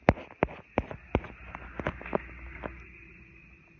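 Handling noise from a hand-held phone: a string of sharp irregular clicks and knocks from fingers on the phone, over a low rumble, thinning out near the end.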